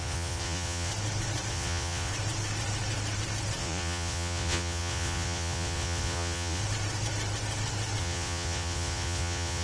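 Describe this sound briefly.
Chevy 350 small-block V8 idling steadily, an engine being diagnosed for a top-end noise.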